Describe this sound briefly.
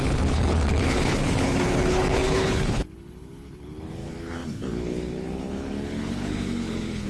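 Sports motorcycle engines being run hard.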